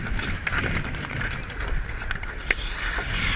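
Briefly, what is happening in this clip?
Ice hockey skates scraping and gliding over outdoor ice, with sharp clacks of sticks on the puck.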